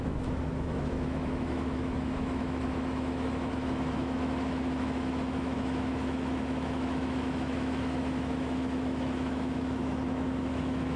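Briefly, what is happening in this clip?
The truck's Cummins ISM diesel engine running steadily with a constant low hum.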